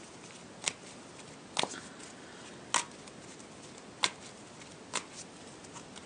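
A deck of tarot cards being shuffled by hand, with about six sharp card snaps roughly a second apart.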